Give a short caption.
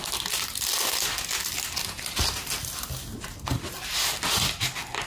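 Clear plastic sheet over a diamond-painting canvas crinkling and crackling as hands press and smooth it flat.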